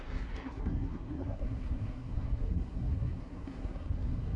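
Mountain bike rolling along an asphalt lane, heard from a camera on the bike: an uneven low rumble of wind on the microphone with a steady low hum running under it from about half a second in.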